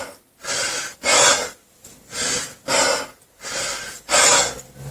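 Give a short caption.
A man's heavy, rhythmic breathing as he snatches a 32 kg kettlebell.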